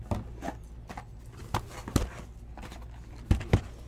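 Sealed cardboard trading-card boxes being lifted out of a case and set on a table: a string of short knocks and taps, the loudest two close together near the end.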